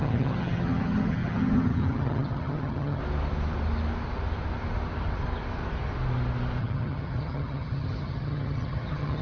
Traffic Sound, Traveling by train
Binaural recordings
Sony PCM D50 + Soundman OKM II